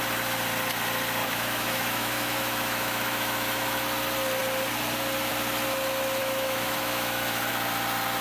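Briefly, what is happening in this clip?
Caterpillar backhoe loader's diesel engine running steadily, with a steady high tone over it.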